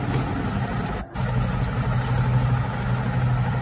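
A steady low mechanical hum, like a small motor or fan running, with a very brief dropout a little over a second in.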